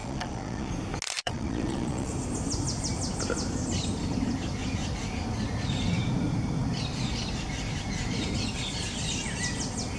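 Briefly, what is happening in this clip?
Outdoor ambience.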